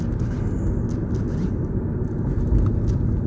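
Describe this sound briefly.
Steady low rumble with a few faint clicks over it.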